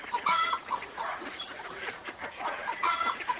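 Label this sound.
birds, machine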